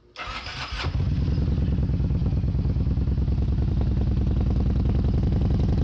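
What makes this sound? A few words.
motorcycle engine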